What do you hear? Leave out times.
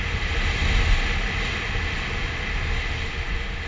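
Wind rushing over a helmet-mounted microphone and tyre noise from a fast electric bike on a wet, muddy dirt track.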